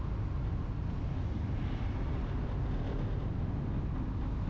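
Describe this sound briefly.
Steady low rumbling noise of a moving vehicle.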